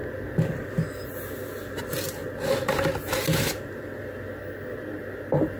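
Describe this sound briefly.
A cardstock box card being handled and opened out on a wooden tabletop.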